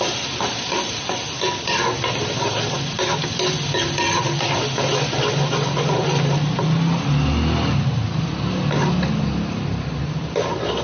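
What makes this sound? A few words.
frying pan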